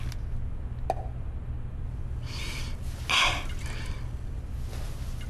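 A few short, breathy exhalations or sniffs, the loudest about three seconds in, with a faint click about half a second in.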